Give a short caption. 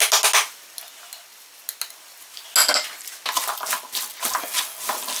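A wooden spoon stirring and scraping a mix of diced potatoes, onions and bacon in a large mixing bowl: a dense, irregular run of small clicks and scrapes.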